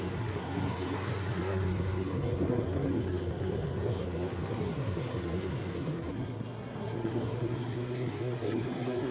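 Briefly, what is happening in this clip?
Car engines running as cars drive slowly past one after another, with steady low engine notes that shift as each car goes by.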